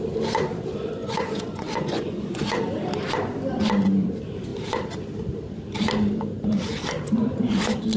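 Large kitchen knife slicing a peeled bamboo shoot into rounds on a thick wooden chopping block: sharp knocks of the blade striking the wood, about a dozen at a little over one a second, unevenly spaced.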